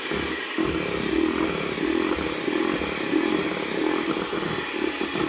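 Black+Decker electric hand mixer running steadily at speed, its beaters whisking cake batter in a stainless steel bowl.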